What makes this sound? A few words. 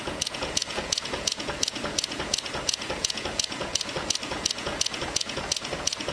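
power hammer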